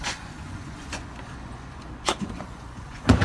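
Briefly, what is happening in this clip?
Jump-starter clamps and cables being handled and clipped onto a flat car battery: a string of short clicks and knocks.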